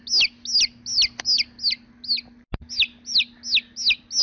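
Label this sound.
chick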